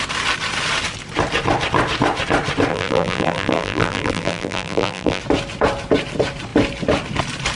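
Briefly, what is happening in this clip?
Thin plastic disposable gloves crinkling as gloved hands press and knead a crumbly dough on a silicone baking mat.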